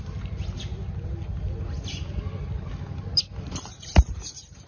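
Baby macaques squeaking as they scramble over corn kernels held in a hand, with short high squeals and then a loud burst of harsh shrieks about four seconds in. A low thump comes in the middle of the burst.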